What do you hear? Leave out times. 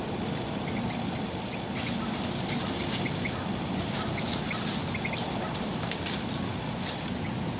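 White-tailed doe feeding in dry leaf litter: scattered rustles and crackles of leaves.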